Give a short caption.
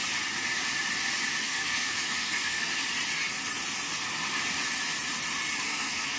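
Large vertical band sawmill running, its blade cutting through a log and planks fed by hand: a steady hiss with a high whine that does not let up.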